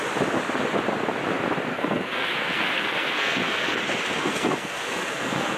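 Wind buffeting the microphone over the wash of open water, with many small irregular ticks and a brighter hiss for about two seconds in the middle.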